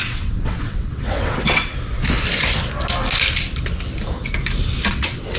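Hand tools and metal parts being handled: a run of clicks, ticks and scrapes, busiest around the middle, over a low steady hum.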